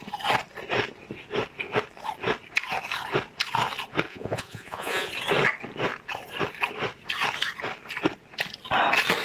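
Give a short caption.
Close-miked eating sounds: biting into and chewing a pink dragon-fruit jelly cake, a dense, irregular run of clicks and wet mouth noises.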